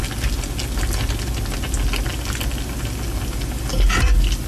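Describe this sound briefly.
Stainless steel ladle clinking and scraping against a pot and bowl as soybean-paste stew is ladled out.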